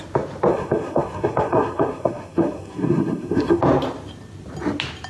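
A spoon knocking and scraping against mixing bowls as glue slime mixture is stirred, giving irregular clicks and knocks, the loudest about three and a half seconds in.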